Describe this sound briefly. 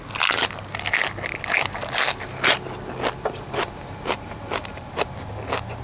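Close-miked eating sounds: a man biting and chewing boiled pig uterus (sai tan) and fresh vegetables, with crisp crunches and wet chewing clicks.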